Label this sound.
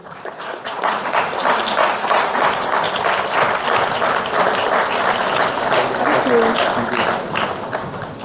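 audience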